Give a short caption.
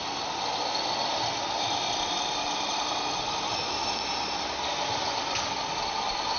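Radio-controlled model fire truck's engine sound idling steadily over the background noise of an exhibition hall.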